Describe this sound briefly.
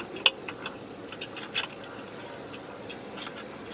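Irregular metallic clicks and clinks from a screw-type brake caliper piston wind-back tool being turned by hand, winding the rear caliper piston back into its bore.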